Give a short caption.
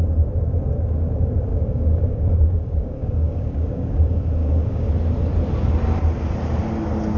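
Steady wind rumble on a GoPro microphone while riding a bicycle on a road, with tyre and road noise.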